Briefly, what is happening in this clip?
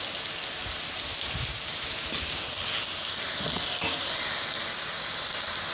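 Egg-coated chicken kababs shallow-frying in oil on a flat pan: a steady sizzle with scattered crackling pops.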